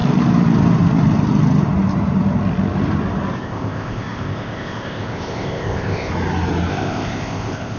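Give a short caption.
Highway traffic: heavy trucks and cars driving past, engine note and tyre noise swelling and fading as each passes.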